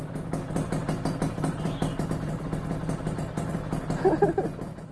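Honda Nova Dash 125's single-cylinder two-stroke engine idling with a rapid, uneven pulsing beat, fading out near the end.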